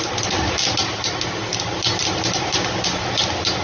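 Mustard, cumin and fennel seeds crackling in hot oil in a nonstick frying pan as they are tempered: irregular sharp pops, several a second.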